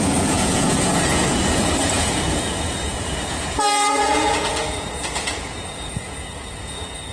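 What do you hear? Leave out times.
A light locomotive running without a train approaches and passes.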